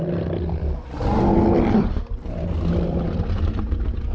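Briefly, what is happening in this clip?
Giant ape's film roar.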